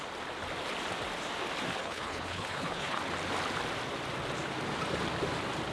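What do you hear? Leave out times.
Water rushing and splashing steadily as a Toyota LandCruiser Troop Carrier's front wheel churns through a shallow, rocky river crossing.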